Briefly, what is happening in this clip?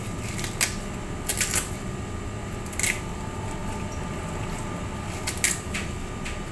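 Fresh curly kale being torn apart by hand: about a dozen sharp, crisp snaps and crackles at irregular intervals as leaves are ripped from the stems.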